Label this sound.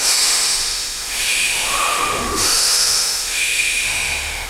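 breathing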